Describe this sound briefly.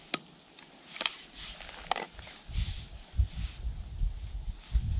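Small camping gas-stove cook set being unpacked by hand: scattered light clicks and small knocks as the pot, canister, cup and spork are lifted out and set down.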